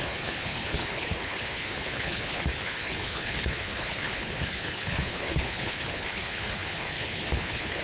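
Steady background hiss, likely the phone microphone's noise, with scattered faint clicks every second or so.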